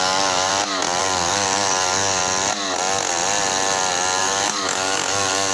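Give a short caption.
Large two-stroke chainsaw running at high revs while ripping lengthwise through a hardwood log.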